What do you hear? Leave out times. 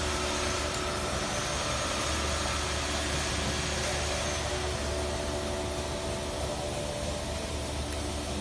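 Steady low hum of running workshop machinery, with several steady tones over a noisy background.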